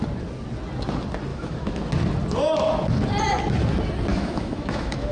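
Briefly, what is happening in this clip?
Youth basketball game in an echoing gym.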